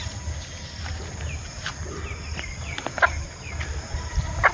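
A few short clucks from an Aseel hen held upside down for dusting, the loudest a little past three seconds in and two more close together near the end, with faint small-bird chirps in the background.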